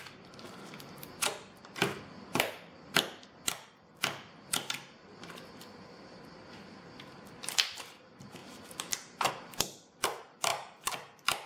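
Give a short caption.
Clear slime mixed with metallic pigment powder being kneaded and stretched by hand, its trapped air pockets popping in a run of sharp, irregular clicks.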